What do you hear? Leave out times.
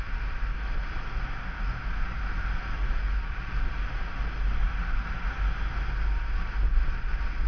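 Wind rushing over a helmet-mounted GoPro and skis sliding fast on groomed snow during a downhill run.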